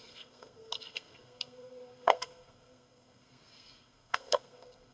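A handful of light, sharp clicks and taps, several in quick pairs, from small metal parts and screws of a partly dismantled Bolex film camera being handled and set down.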